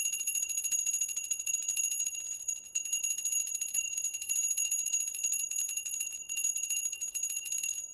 Sound effects > Objects / House appliances
BELLHand-Blue Snowball Microphone, CU Altar, Ringing Nicholas Judy TDC
An altar bell ringing.
lutheranism, saints-bell, sacryn, sance-bell, sanctus, ring, Blue-brand, roman-rite, altar, anglican, catholic-church, anglicanism, lutheran, Blue-Snowball, roman, bell, mass, sacring